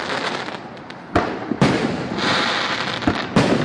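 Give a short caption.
Aerial fireworks shells bursting: about a dozen sharp bangs at uneven intervals, some in quick pairs, with a continuous rumble and hiss between them.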